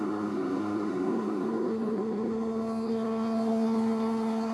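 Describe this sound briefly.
Airbrush compressor motor starting and running steadily.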